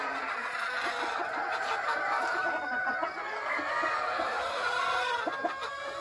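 Caged gamefowl chickens clucking and calling, many birds at once, in a steady overlapping din.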